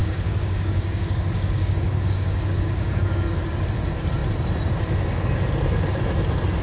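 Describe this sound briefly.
Freight train passing.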